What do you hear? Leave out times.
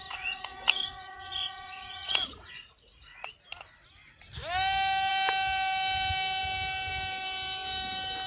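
Small coreless electric motors of an RC boat whine steadily at a high pitch.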